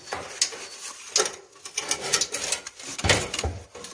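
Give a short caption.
Flat steel coil spring of a roller-shutter pulley scraping and rubbing against the metal drum as it is wound in by hand, in irregular bursts with a few sharper clacks.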